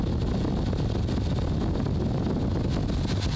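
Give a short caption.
Headset intercom feed in a Cessna 172S, silent between abrupt, clipped bursts of engine and wind noise as the microphone's voice-activated squelch opens and shuts.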